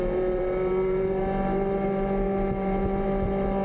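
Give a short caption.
VW Rabbit GTI race car's four-cylinder engine at racing speed, heard from inside the stripped cabin.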